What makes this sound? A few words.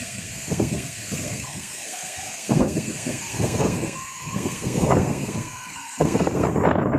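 wind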